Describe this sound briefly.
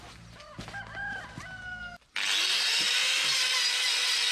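A rooster crows over a low hum.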